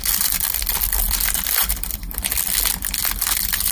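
Plastic packet of nail transfer foil crinkling and tearing as it is handled and opened by gloved hands, a dense run of crackles with one sharp snap a little under two seconds in.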